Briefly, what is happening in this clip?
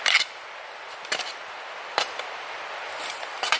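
Irregular sharp clicks and knocks of hard objects, a few much louder than the rest, over a steady hiss.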